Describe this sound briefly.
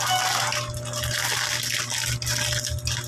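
Plastic snack wrapper crinkling and crackling as it is unwrapped by hand, in quick irregular bursts of clicks.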